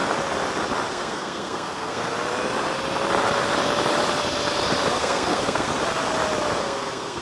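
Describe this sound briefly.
Motorcycle engine and road noise played fast-forwarded: a raised, wavering engine whine over a loud rush.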